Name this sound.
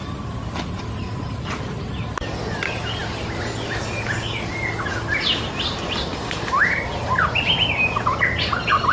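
bird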